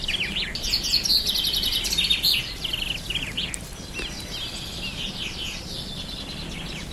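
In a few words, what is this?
songbird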